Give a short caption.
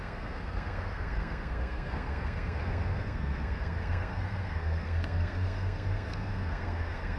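Steady low rumble of a river boat's engine over wind and outdoor noise, with no sirens sounding.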